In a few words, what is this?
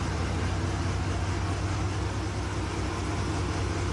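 diesel locomotive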